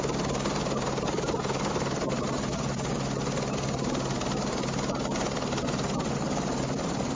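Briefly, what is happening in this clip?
Airbus H125 light helicopter running on the ground close by: its single turboshaft engine and turning main rotor give a loud, steady drone with a thin high whine above it.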